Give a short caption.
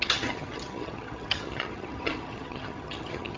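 Close-up chewing and wet lip smacks from someone eating a boneless chicken wing dipped in ranch, heard as irregular short smacks and clicks.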